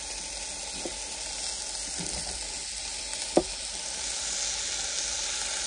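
Diced onions and garlic sizzling steadily in hot olive oil in an electric self-heating pot. A few knife knocks on a wooden cutting board sound over it, the loudest about three and a half seconds in.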